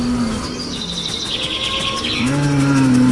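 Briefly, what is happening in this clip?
A bull gives three low, drawn-out calls.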